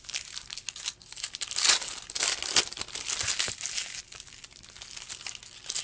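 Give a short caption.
Trading-card packs being torn open and their shiny plastic wrappers crinkled, in irregular bursts of crackling all through, with cards handled and stacked in between.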